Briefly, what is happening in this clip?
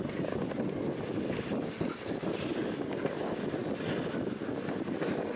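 Dog sled moving over snow behind a team of huskies: a steady rushing noise of the sled and wind on the microphone.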